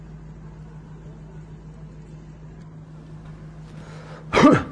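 Steady low electrical hum. About four and a half seconds in, a man lets out a short, loud vocal sound that falls in pitch, like an exasperated sigh.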